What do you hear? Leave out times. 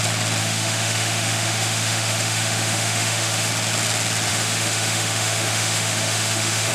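Rolls-Royce Merlin Mk 500 27-litre V12 aero engine running on a test stand, turning its propeller at a steady speed with an unchanging note.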